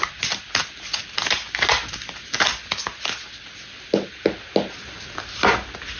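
Tarot cards being shuffled and handled: a run of irregular clicks and slaps of cards, with a few louder slaps in the second half as cards come off the deck onto the table.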